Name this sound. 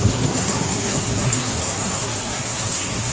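thunderstorm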